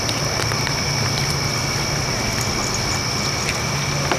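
Steady, faint chirring of night insects such as crickets, held on two high pitches, with a few light footsteps on the ground.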